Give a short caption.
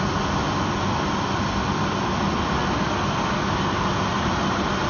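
Steady hum of factory machinery with a low drone.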